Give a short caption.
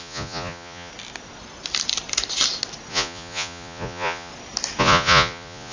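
Foil wrapper of a Pokémon card booster pack crinkling and tearing as it is handled and ripped open by hand, in irregular bursts.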